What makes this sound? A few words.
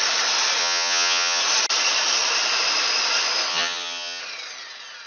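power saw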